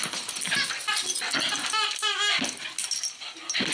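Dogs barking in a few sharp yaps while a new squeak toy squeaks in quick runs.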